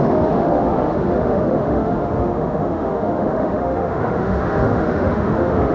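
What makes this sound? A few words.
sea waves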